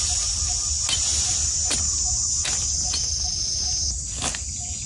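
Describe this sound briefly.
Insects, crickets by their sound, chirring in a steady high-pitched drone.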